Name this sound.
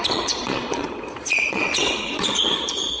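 tennis ball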